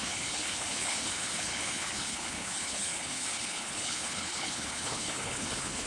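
Thunder rolling in one long, steady rumble that carries on without a break, from a storm close enough for lightning to light the sky overhead.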